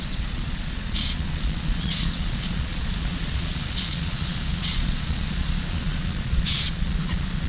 Werkendam, Nederland - Jantjesplaat (De Biesbosch)
Recorded on a windy path among the reeds in National Park De Biesbosch. Check Aporee for the exact location.
Binaural recording.